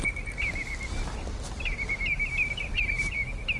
Port Carlisle, Cumbria, UK - Island Walk
walking over shingle beach on the "island" - the old harbour wall of Port Carlisle.
Many seabirds in background. ST350 mic. Binaural decode.
England, United Kingdom, European Union, 24 April 2013